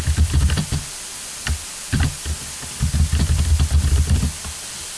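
Typing on a computer keyboard in quick runs of keystrokes, pausing briefly about a second in and again shortly before the last run, which stops a little before the end.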